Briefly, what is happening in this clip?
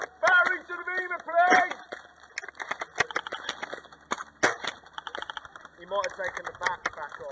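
Airsoft guns firing during a skirmish: strings of rapid shots and separate single shots, heard as sharp clicks, with shouting voices in between.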